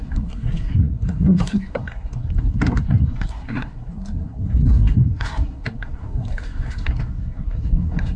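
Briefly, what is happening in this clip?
Wind on the microphone and water slapping against a small outrigger boat's hull, with scattered sharp knocks and a faint steady low hum.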